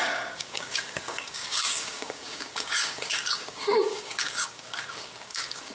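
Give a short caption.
Over-the-range microwave oven being worked.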